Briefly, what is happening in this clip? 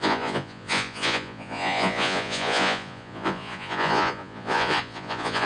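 Plastic front bezel of a laptop screen being pressed onto the lid and snapping into place.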